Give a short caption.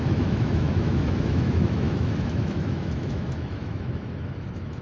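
Cabin noise of a jet airliner rolling out on the runway just after touchdown.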